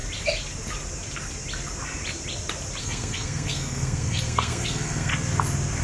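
Small birds chirping in many short, quick calls over a steady high insect buzz. A low hum swells in about halfway through.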